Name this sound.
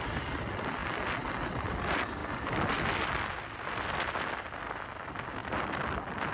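motorcycle engine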